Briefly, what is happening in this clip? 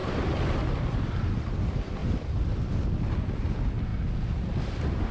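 Wind buffeting the microphone of a camera on a moving snowboarder, mixed with the snowboard sliding over packed snow.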